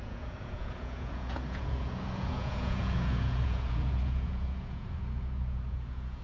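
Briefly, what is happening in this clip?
Motor vehicle engine running with a steady low hum.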